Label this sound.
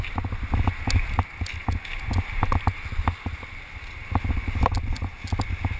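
mountain bike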